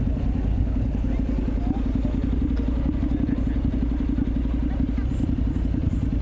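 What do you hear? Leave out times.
A Honda CTX700N 670cc parallel-twin motorcycle engine running at idle and low speed, amid other motorcycles running nearby.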